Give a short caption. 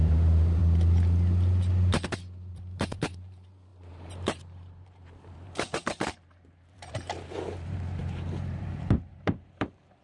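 Pneumatic coil roofing nailer firing nails through asphalt shingles: sharp pops in quick groups of two to four, about a dozen in all.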